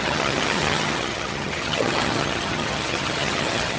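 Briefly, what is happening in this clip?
Small ocean waves breaking and washing up onto a sandy beach.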